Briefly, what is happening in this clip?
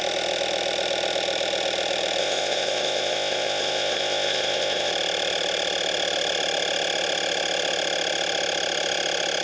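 Audew 12 V DC portable air compressor (tyre inflator) running steadily under load, pumping air into a car tyre through its hose. It is a loud, even mechanical drone whose pitch sinks slightly over the run.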